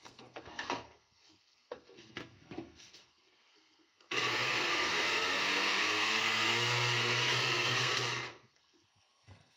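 Countertop blender motor running for about four seconds with a steady whir, then switched off. Before it starts there is a clatter of the plastic jar being set on the base and the lid fitted.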